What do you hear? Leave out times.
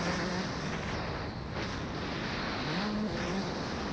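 Motocross bike engine heard from an onboard camera, revving up and down with wind rushing over the microphone; its pitch climbs and drops several times as the rider accelerates and backs off.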